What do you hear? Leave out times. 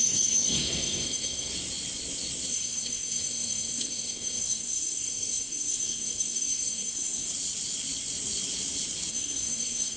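Steady high-pitched hiss.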